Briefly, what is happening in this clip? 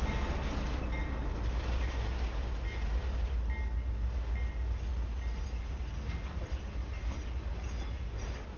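Diesel-hauled CSX work train passing close by.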